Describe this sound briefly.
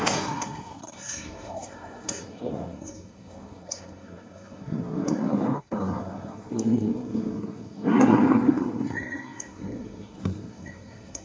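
Jumbled background sound from open microphones on an online video call: rustling, short clicks and snatches of indistinct voices, broken by two brief dropouts in the audio feed.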